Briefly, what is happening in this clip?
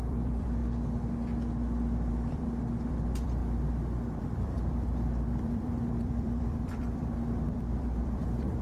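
Cabin noise of an N700 series Shinkansen running at speed, heard from inside the passenger car: a steady low rumble from the running gear and a steady hum that drops out briefly a couple of times.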